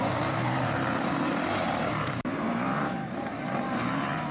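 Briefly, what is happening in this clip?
Motocross bike engines revving hard as the bikes race past on the dirt track, their pitch repeatedly rising and falling with the throttle.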